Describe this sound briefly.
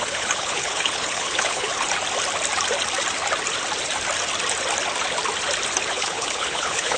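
Steady water ambience, like a stream, an even rushing wash with a fine crackle running through it.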